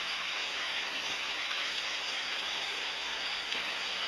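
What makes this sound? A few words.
rain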